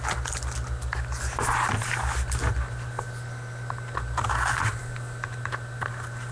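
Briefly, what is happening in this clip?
Hands handling and opening a sealed cardboard trading-card box.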